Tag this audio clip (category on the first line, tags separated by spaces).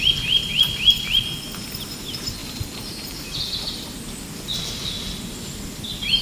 Soundscapes > Nature
weather-data field-recording data-to-sound natural-soundscape phenological-recording Dendrophone modified-soundscape nature artistic-intervention raspberry-pi soundscape sound-installation alice-holt-forest